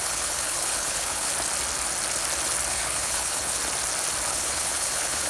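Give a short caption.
Chicken drumsticks sizzling in a pan of bubbling sauce: a steady, even hiss.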